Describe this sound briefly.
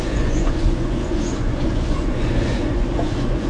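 Steady low rumble of wind on the microphone and tyres rolling on asphalt while riding a bicycle.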